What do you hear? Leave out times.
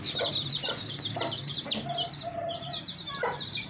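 A brood of eight-day-old chicks peeping constantly in quick, high, falling notes, while the Aseel broody hen clucks lower among them.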